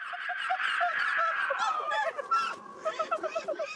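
A flock of birds calling all at once, many overlapping calls with short ones repeating several times a second, dipping briefly near the end.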